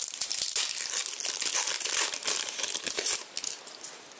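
Foil wrapper of a trading-card packet crinkling as it is handled, a dense run of crackles that dies away about three and a half seconds in, with one small click near the end.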